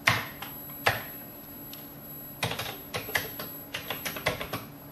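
Keystrokes on a Commodore 64 keyboard: a few separate key presses, then a quicker run of keys near the end.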